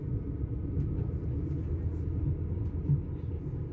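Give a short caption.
Regional train running at speed, heard from inside the passenger cabin: a steady low rumble from the wheels and running gear, with a faint steady hum from the drive and occasional light clicks.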